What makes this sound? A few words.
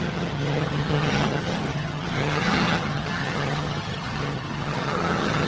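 car engine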